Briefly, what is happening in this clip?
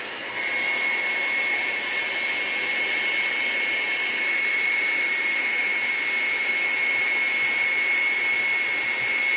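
Handheld hair dryer blowing steadily with a high whine, drying wet paint on watercolour paper.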